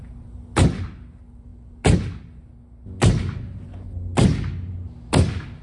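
Pneumatic nail gun firing nails through OSB sheathing into the wall's 2x4 top plate: six sharp shots about a second apart.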